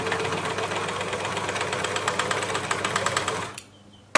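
Elna L4 overlocker (serger) running at a steady speed with a fast, even stitching rhythm as it sews through layered sweatshirt fabric over a bulky seam. It stops suddenly about three and a half seconds in, and a brief loud scuff follows near the end.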